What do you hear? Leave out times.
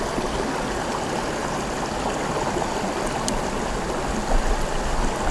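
Stream water running steadily.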